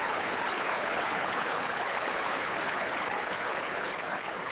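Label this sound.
audience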